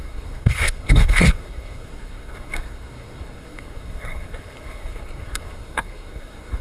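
Climbing contact noise picked up by a helmet camera: a sharp knock about half a second in and a brief rough rubbing burst just after, then faint scuffs and a small click, as hands, gear and helmet brush and knock the sandstone.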